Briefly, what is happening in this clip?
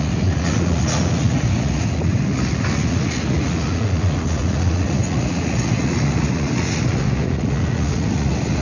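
Florida East Coast Railway double-stack intermodal freight cars rolling past at close range: a loud, steady rumble of steel wheels on the rails, with faint clicks here and there.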